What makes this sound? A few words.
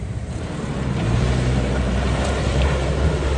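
SUV engine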